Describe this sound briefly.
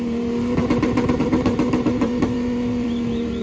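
Volkswagen Golf VR6's narrow-angle V6 running through its twin-tip exhaust, held at steady high revs with a rapid, regular pulsing.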